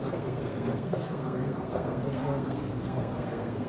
Mitte, Kassel, Deutschland - Kassel, museum Fridericanium, art audience
Inside the museum Fridericianium on the first floor during the documenta 13. The sound of the art audience in the crowded hall.
soundmap d - social ambiences, art places and topographic field recordings
Kassel, Germany, September 2012